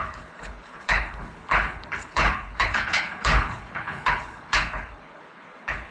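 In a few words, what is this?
hydraulic cylinder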